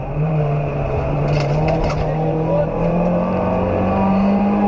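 Rally car engine heard from inside the cockpit at speed. The engine note dips briefly near the start, then climbs steadily under acceleration and falls with a gear change near the end. There is a short clatter about one and a half seconds in.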